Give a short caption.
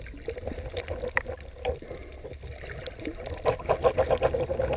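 Water sloshing and splashing around a GoPro's waterproof housing, alternating with muffled underwater gurgling and bubbling.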